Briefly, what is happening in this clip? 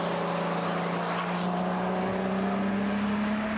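Lotus Exige S's supercharged engine driven hard through a series of bends: its note repeatedly climbs under acceleration and drops on lifting off, braking and gear changes.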